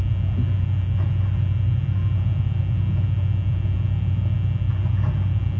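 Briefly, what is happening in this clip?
Steady low rumble with constant hum tones over it, carried by a live nest camera's microphone.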